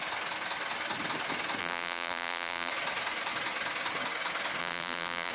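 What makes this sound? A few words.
truck engine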